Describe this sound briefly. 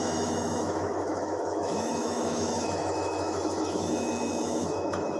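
Heavy lathe running with a large flywheel mounted between chuck and tailstock.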